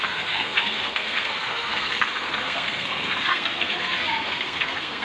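Water gushing steadily from a pipe into a catfish pond, splashing on the surface, with laying hens clucking now and then.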